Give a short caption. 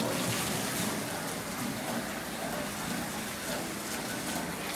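Water spraying from a hose onto the coil fins of an air-conditioner outdoor unit, a rushing, splashing noise.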